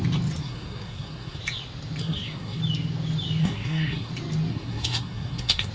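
People eating rice and curry with their fingers from steel plates: scattered light clicks and handling noises. Small birds chirp in the background over a low steady hum.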